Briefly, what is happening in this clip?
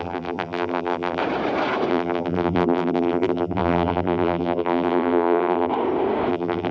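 Twin jet engines of a MiG-29 fighter in a display pass.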